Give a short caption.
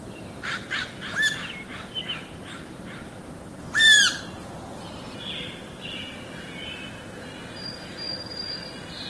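Birds calling in scattered chirps and short trills.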